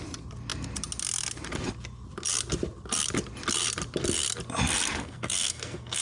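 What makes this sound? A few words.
ratchet wrench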